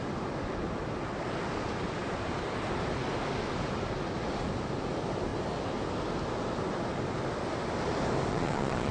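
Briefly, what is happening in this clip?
Shorebreak surf breaking and washing on the beach in a continuous wash of noise, with wind buffeting the microphone and a deep rumble underneath.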